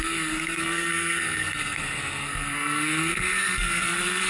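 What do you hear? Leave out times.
Snowmobile engine running while riding a snow trail, heard from on board. Its pitch rises and falls again and again as the throttle is worked, with sharp knocks from the sled jolting over bumps.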